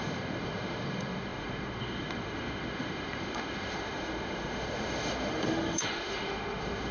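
Two sharp clicks inside a car's cabin about five and a half seconds in, the second louder and followed by a brief metallic rattle, over a low steady background hum.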